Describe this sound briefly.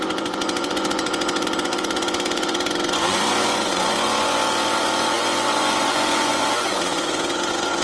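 Poulan Pro PPB100 two-stroke string trimmer engine being pull-started.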